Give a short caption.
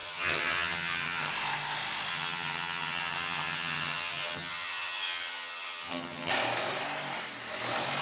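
Ryobi corded jigsaw cutting through plywood. Its motor pitch sags and rises as the blade loads and frees in the cut.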